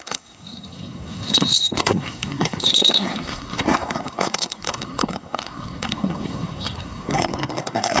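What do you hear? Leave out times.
A kitten's collar bell jingling in irregular bursts as the kitten paws and bats at the camera, with knocks and scrapes of paws and fur against the microphone.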